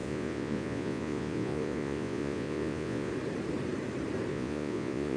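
Steady rushing of a fast-flowing rocky stream, an even noise that does not change.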